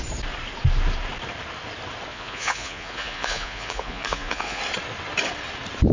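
Handling noise from outdoor building work: a soft thump about a second in, scattered light clicks, then near the end a sudden loud burst of crunching and scraping.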